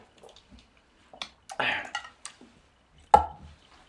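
Small plastic yogurt-drink bottles being handled and drunk from: light plastic clicks, a short breathy sound about two seconds in, and a single sharp knock on the wooden table a little after three seconds in.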